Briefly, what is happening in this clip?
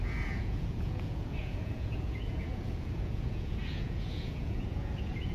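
Birds calling outdoors, with short crow-like caws scattered through, over a steady low background noise.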